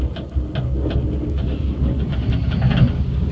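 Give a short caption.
Cable car gondola running along its haul rope, heard from inside the cabin.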